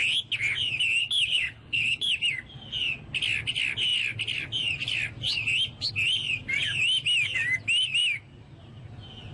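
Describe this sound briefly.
Chinese hwamei (Garrulax canorus) singing: three long bouts of rapid, varied whistled phrases, broken by two short pauses, over a faint steady low hum.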